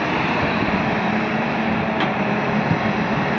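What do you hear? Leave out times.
Heavy diesel earthmoving machinery running steadily at close range.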